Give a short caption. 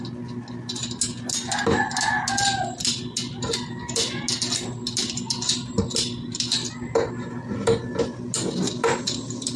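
Irregular clicks and knocks from the metal parts of a scissor-arm microphone boom stand as it is handled, adjusted and fitted into its table clamp.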